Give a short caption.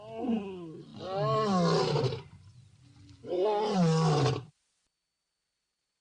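Lion roaring.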